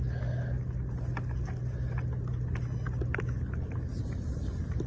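Steady low rumble with scattered small clicks, and faint breaths coming and going: the slow, controlled breathing of the Tensho karate kata.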